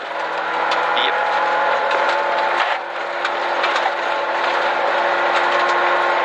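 Rally car's engine running hard at fairly steady high revs, heard from inside the cabin over heavy tyre and road noise, with small stone clicks. The engine note dips briefly about two and a half seconds in.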